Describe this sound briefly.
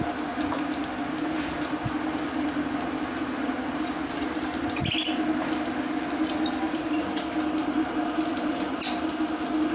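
Budgerigars in a cage giving a few short, high chirps.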